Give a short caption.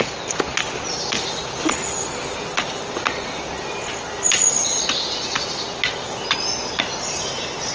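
A knife blade chopping into a wooden stick: a few sharp cuts early on.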